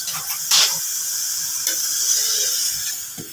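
Rice-flour roti being turned over on a hot nonstick tawa: a sharp tap about half a second in and a lighter click a second later, over a soft steady sizzle.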